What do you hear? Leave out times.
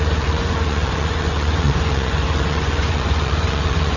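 Steady low machine hum with a constant tone over it, from a running appliance.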